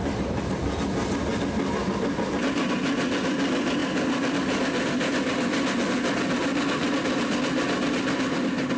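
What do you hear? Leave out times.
Narrow-gauge Px48 steam locomotive under way, heard from its front end: a loud, steady running noise of the engine working and the wheels on the rails.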